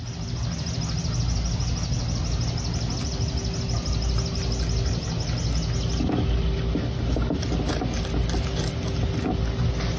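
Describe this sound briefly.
Rabbits nibbling and crunching lettuce leaves.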